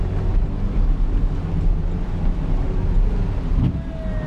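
Suzuki Jimny Caribian's engine running steadily as the 4x4 wades through a water crossing, with water rushing and sloshing around the body.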